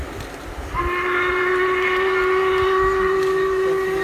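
Steam locomotive whistle on the Jacobite steam train blowing one long steady note, starting about a second in, over a low rumble.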